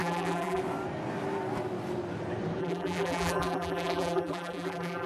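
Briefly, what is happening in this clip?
A pack of Pro Stock race cars' V8 engines running hard around a short oval track.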